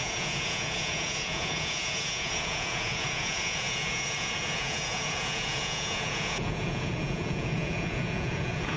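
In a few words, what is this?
jet engine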